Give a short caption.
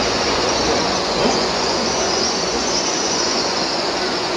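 Steady high-pitched chirring of insects in riverbank grass over a low outdoor hiss.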